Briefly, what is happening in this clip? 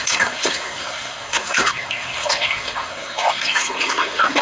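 Scattered sharp metallic clicks, clinks and light scraping as a screwdriver and hands work the chrome rim and housing of a vintage fog light apart.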